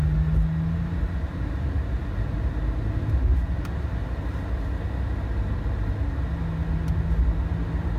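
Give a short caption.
Engine and road noise inside a moving car's cabin: a steady low rumble.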